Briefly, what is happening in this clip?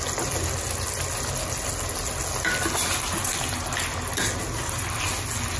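Thick chilli-and-mango gravy simmering in a wok while a wooden spatula stirs it.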